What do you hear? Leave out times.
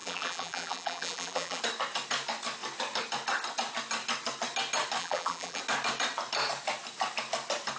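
Eggs and milk being beaten by hand in a ceramic bowl: a rapid, steady clicking of the utensil against the bowl.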